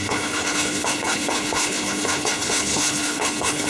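Pastel pencil drawn across pastel paper sealed with fixative: a string of short, faint, scratchy strokes, a few each second, as fur hairs are laid in.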